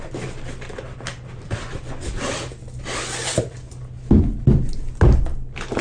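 A rolled diamond-painting canvas with its plastic cover being handled, rustling and crinkling, with a louder rustle about three seconds in. Near the end come three sharp knocks as the roll is set down or knocked on the table.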